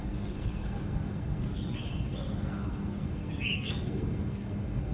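A few short, high bird chirps, the loudest about three and a half seconds in, over a steady low background hum.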